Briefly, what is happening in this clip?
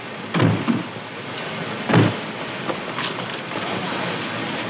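Busy railway platform noise with carriage doors slamming shut.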